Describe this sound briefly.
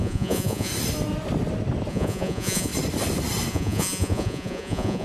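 Passenger train running along the track, heard from an open coach doorway: a steady rolling rumble of wheels on rails with a few short, high-pitched wheel squeals as the train takes a curve.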